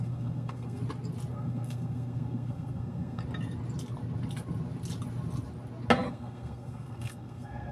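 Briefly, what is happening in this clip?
Close-miked eating sounds.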